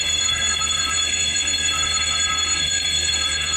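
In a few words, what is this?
crossing bell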